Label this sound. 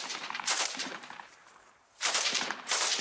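machine gun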